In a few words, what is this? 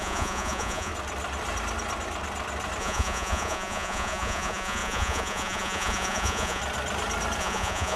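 truck engine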